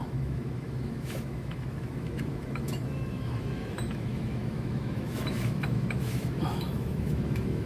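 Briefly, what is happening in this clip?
Scattered light metal clinks of gears and tools being handled as the timing gear train is fitted to a Kia Pregio engine, over a steady low rumble.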